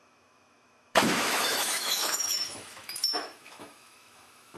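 A 23-inch CRT television's picture tube imploding as a cast lead slug from an air cannon hits it about a second in: a sudden loud crash, then about two seconds of glass shattering and debris falling, with a second burst of crashing before it dies away.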